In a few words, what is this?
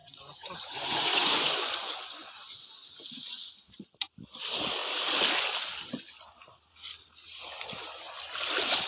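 water splashing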